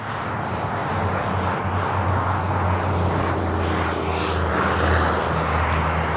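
A steady low engine drone, even in pitch and level, over a wash of outdoor noise.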